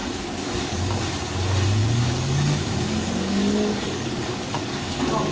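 Minced meat sizzling in a hot frying pan as a spatula stirs it. From about half a second in, a low hum rises in pitch over about three seconds, then fades.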